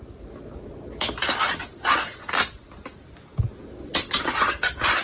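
Plastic fingerboard deck with no trucks or wheels scraping and tapping against the edges of a box and a small ledge, in two clusters of short scrapes with a soft low thump between them.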